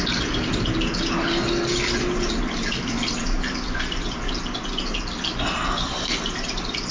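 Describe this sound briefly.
Water dripping and running in a sink, with a low steady hum.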